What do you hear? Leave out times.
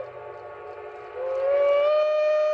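Steam locomotive whistle blowing long blasts on one steady pitch.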